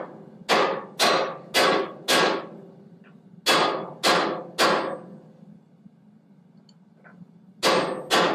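Hand hammer striking hot coil-spring steel over a hardy cutting tool, nicking the chisel off its bar without going all the way through. Each blow rings sharply: five blows about two a second, then three, then a pause of a couple of seconds and four more. The running forge makes a faint low hum underneath.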